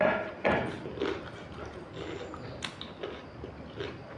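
Two sharp knocks of a ceramic plate being set down on a table, each with a brief ring, then faint chewing and small clicks against the plate.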